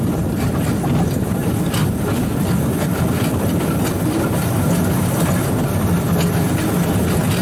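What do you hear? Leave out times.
Steady running noise from the cab of 2-foot-gauge locomotive No. 119 as it rolls along the track: a constant low drone that holds the same level throughout.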